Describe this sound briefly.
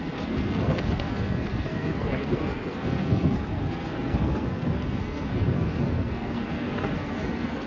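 Outdoor street ambience heard through a moving action camera: wind buffeting the microphone in uneven gusts, with passers-by's voices and traffic in the background.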